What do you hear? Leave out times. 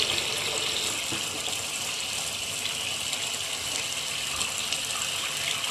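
Tap water running steadily into a water-filled basin, an even hiss of falling water.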